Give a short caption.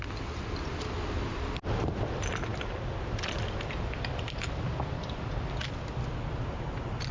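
Loose stones and gravel clinking and scraping as they are moved by hand, in scattered sharp clicks over a steady low rushing background.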